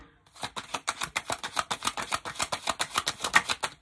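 A tarot deck being hand-shuffled: a knock, then a fast, even run of card clicks, about nine a second.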